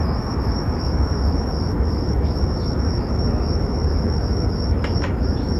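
Crickets chirping steadily in an even, high-pitched pulse over a low background rumble. Two faint clicks come near the end.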